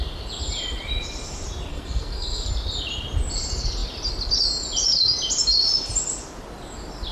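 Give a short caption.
Several songbirds singing at once in a dense chorus of short, overlapping phrases.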